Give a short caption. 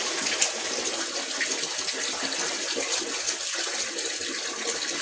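Water running steadily from a tap: an even, unbroken hiss with a few faint ticks.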